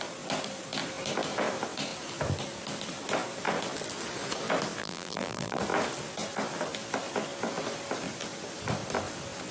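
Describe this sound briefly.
Writing.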